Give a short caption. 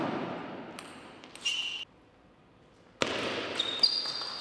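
Table tennis ball struck back and forth by rackets and bouncing on the table in a rally: quick sharp pocks echoing in a large hall.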